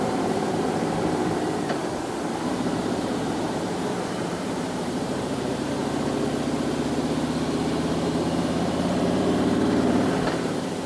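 Harley-Davidson Street Glide's V-twin engine running steadily at low road speed as the motorcycle rides through an intersection and a turn, under a light hiss of wind and road noise. The engine note swells slightly near the end.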